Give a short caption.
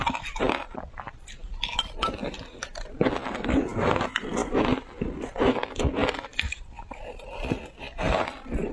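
Close-up crunching and chewing of mouthfuls of shaved ice coated in matcha powder: dense, rapid crackling crunches, with a metal spoon scraping and clinking in a glass mug.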